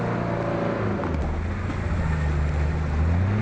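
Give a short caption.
A lifted off-road 4x4 on mud tyres, its engine revving up and falling back again and again as it works through a deep muddy rut.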